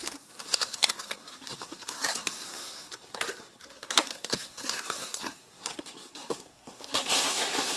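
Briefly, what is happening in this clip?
A cardboard toy box being opened by hand: flaps and inserts pulled apart, with crinkling and rustling packaging and scattered clicks and taps.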